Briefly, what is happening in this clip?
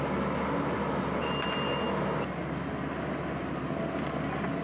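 Skid steer engine running steadily while it pushes dirt with a dozer blade.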